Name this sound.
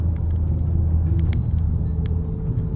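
utility vehicle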